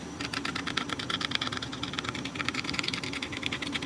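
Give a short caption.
A pin punching holes in aluminium foil stretched over a hookah bowl: a fast run of small ticks and crackles.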